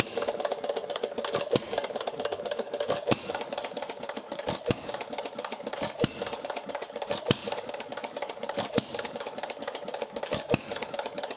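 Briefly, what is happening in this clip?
Early-1900s Carlisle & Finch quarter-horsepower hit-and-miss gas engine running, with a steady rapid clatter from its mechanism.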